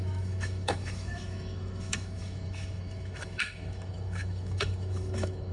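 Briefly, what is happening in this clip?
Bentley Continental GT Speed's twin-turbo W12 idling with a steady low hum after a cold start.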